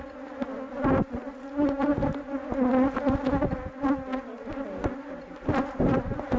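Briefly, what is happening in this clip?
Honeybees buzzing in a steady hum around an opened hive.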